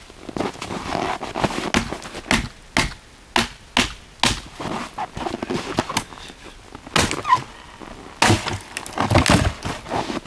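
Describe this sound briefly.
Firewood being worked on a wooden sawbuck: about a dozen sharp knocks of a hand tool striking wood at uneven intervals, with a little handling and scraping noise between the blows.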